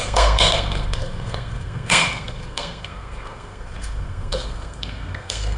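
Small sharp clicks and taps of a screwdriver against the plastic and metal parts of a Shimano ST-EF41 bicycle shifter during reassembly: a quick cluster of three clicks near the start, the loudest single knock about two seconds in, then a few fainter taps.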